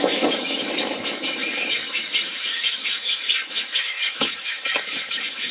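Din of a nesting egret colony: a steady, dense chatter of rapid rattling and clicking calls. A louder, lower burst comes right at the start, and two short knocks come near the end.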